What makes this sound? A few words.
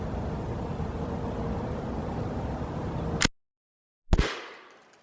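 air rifle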